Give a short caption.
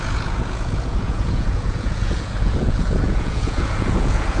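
Tractor engines running as a line of tractors drives past one after another.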